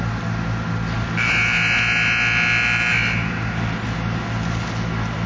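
Show-jumping arena buzzer sounding one steady tone for about two seconds, starting about a second in: the start signal for the horse and rider's round. A low steady hum runs underneath.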